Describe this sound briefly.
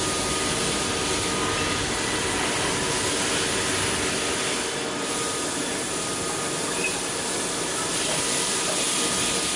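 Machine-shop noise from CNC lathes running.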